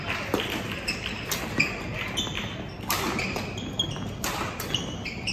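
Badminton rally: sharp, irregular hits of rackets striking the shuttlecock, along with short high squeaks of shoes on the court floor.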